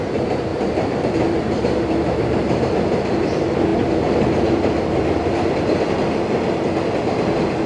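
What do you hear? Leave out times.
Freight train crossing a steel girder bridge behind a JR Freight DF200 diesel locomotive: steady engine drone and the rumble and clatter of the container wagons.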